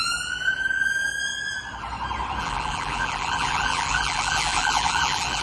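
Police vehicle siren: a slow wail climbing in pitch for about two seconds, then switching to a fast yelp that keeps repeating.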